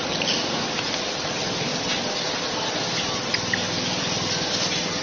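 A series of very high, thin squeaky animal calls, about five of them, each holding a high pitch and then dropping away sharply. Under them runs a steady low rumble with a faint steady hum.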